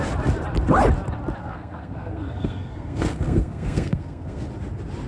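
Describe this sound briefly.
Indistinct, distant voices of people talking over a steady outdoor background rumble.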